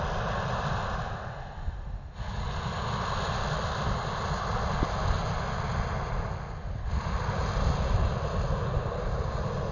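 Hot-air balloon propane burner firing in long roaring blasts, with short breaks about one and a half seconds in and about six and a half seconds in. Wind rumbles on the microphone underneath.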